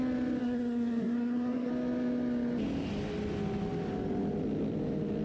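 Motorcycle engines running at steady revs, the main engine note holding for nearly three seconds, then breaking off and shifting to lower, changing tones as the throttle changes.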